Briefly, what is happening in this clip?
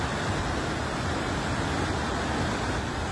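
Floodwater of a swollen river rushing over rapids: a steady, unbroken noise of churning whitewater.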